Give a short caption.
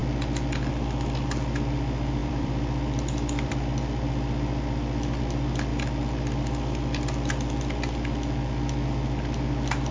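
Computer keyboard keys and mouse buttons clicking irregularly as someone works at a computer, over a steady low electrical hum.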